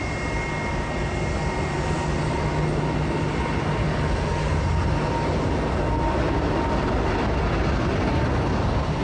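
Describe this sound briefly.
Jet airliner engines running.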